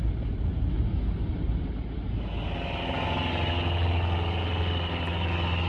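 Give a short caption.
A low rumble.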